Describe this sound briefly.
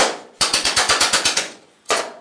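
Hammer blows on galvanized sheet-metal ductwork, driving the cleats home along the duct seams, sped up in fast-forward so the strikes run together into a rapid rattling stream. Long loud runs are broken by a few short pauses.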